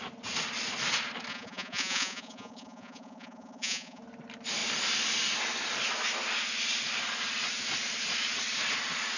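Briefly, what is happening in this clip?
Water jetting from a pistol-grip garden hose nozzle onto a window, a steady hiss that stops and starts several times as the trigger is released and squeezed again, with small knocks in the pauses. A steady low hum runs underneath.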